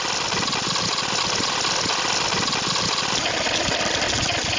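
Aerosol spray-paint can spraying with a steady hiss. About three seconds in, the sharpest, highest part of the hiss drops away and a softer hiss carries on.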